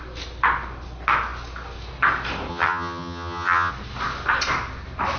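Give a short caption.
Footsteps on a wet epoxy floor.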